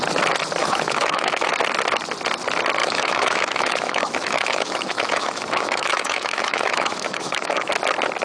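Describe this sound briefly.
Bicycle riding fast over a dirt track strewn with dry leaves: a steady rush of tyre noise full of small crackles and rattles.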